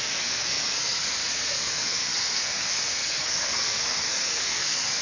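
Waterfall pouring down into a pool: a loud, steady rush of falling water.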